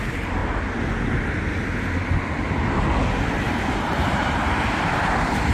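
Road traffic passing close by: a steady rush of tyres and engines that swells a little in the middle and eases off.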